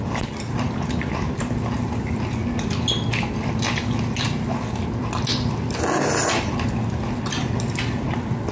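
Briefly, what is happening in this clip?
Soft, close-miked chewing and small mouth clicks of people eating cold buckwheat noodles.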